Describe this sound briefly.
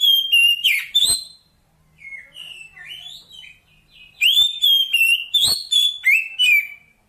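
Female oriental magpie-robin (kacer poci) calling to draw in a male: two loud bursts of quick whistled notes that rise and fall, with softer twittering between them.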